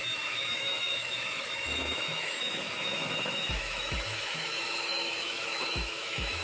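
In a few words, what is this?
hand mixer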